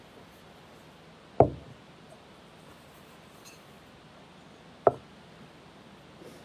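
Two sharp knocks of objects being set down on a table, about three and a half seconds apart, the first with a brief ring, with a few faint handling ticks between them.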